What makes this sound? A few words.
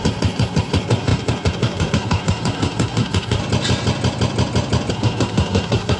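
hydraulic breaker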